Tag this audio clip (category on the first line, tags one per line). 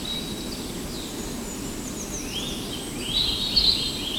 Soundscapes > Nature
natural-soundscape
phenological-recording
soundscape
artistic-intervention
raspberry-pi
alice-holt-forest
field-recording
sound-installation
nature
Dendrophone
data-to-sound
modified-soundscape
weather-data